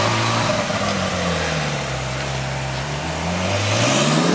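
Ferrari 458 Italia's V8 engine accelerating away, its revs rising and falling twice through the gears, then climbing steeply to a sharp crack near the end.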